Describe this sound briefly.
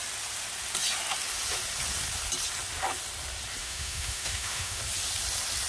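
Chunks of lamb sizzling as they fry in hot sunflower oil in a cast-iron kazan. A metal skimmer stirring them scrapes and knocks against the pot now and then.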